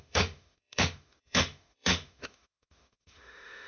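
A metal tool knocking against the machined aluminium end cap of a head torch clamped in a vise: about six sharp metallic knocks roughly half a second apart, the last one weaker. The end cap is stuck, probably glued, and the knocks are an attempt to tap it off.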